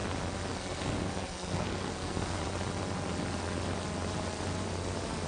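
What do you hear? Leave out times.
3DR Solo quadcopter's electric motors and propellers whirring steadily in flight, picked up by the camera on board, with a strong low hum and a steady whine whose pitch wavers slightly as the motors adjust.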